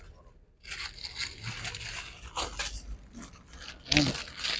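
Plastic sachet packaging crinkling and rustling in irregular crackles as goods, including a strip of sachets, are handled and pulled from a shop shelf.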